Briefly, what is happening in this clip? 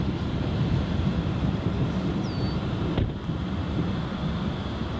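Road and vehicle noise over a steady rumble of wind on the microphone.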